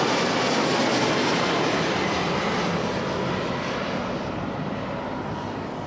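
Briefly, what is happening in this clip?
Boeing 737-8 MAX's CFM LEAP-1B turbofans at takeoff power as the jet comes down the runway and climbs past.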